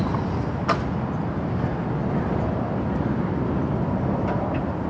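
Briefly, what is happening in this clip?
Steady low outdoor background noise, with three brief faint clicks.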